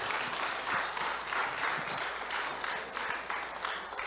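Church congregation applauding, many hands clapping together, easing off near the end.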